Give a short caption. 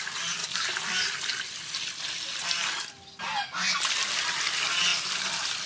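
A stream of water pouring and splashing onto vegetables in a metal basin.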